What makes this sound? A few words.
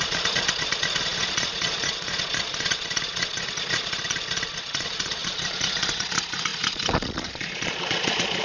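model aircraft engine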